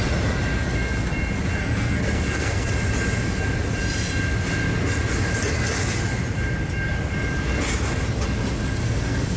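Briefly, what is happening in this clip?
CN freight train passing.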